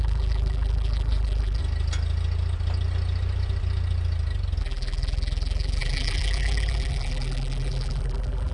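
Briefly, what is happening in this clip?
Ford 8N tractor's four-cylinder flathead engine running steadily with a deep drone, moving a pallet load on rear three-point forks.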